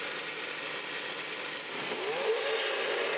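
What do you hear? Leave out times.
Recorded hot-rod V8 engine sound played through the speaker of a battery-powered Snap-on Hemi engine model clock. A few clicks as it is switched on.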